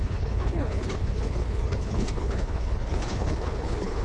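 Wind buffeting the motorcycle-mounted microphone over the low running of a dual-sport motorcycle rolling down a loose gravel track, with stones ticking and crunching under the tyres.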